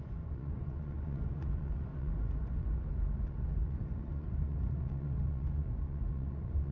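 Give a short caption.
Car running along a paved road, heard from inside the cabin: a steady low engine and tyre drone.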